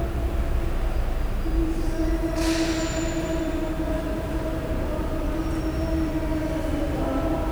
Rue Pouchet, Paris, France - Des messes de semaine
Morning mass at the Catholic Church of Saint-Joseph des Épinettes taking place in the 'Oratorie' at the back of the church. Recorded using the on-board microphones of a Tascam DR40 towards the back of the nave.